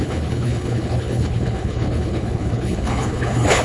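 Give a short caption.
Panasonic NA-F140B6 top-loading washing machine in its spin cycle: the motor drives the basket, freed by its ratchet clutch, with a steady low hum and a few brief knocks.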